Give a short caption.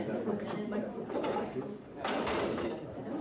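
Indistinct chatter of several people in a room.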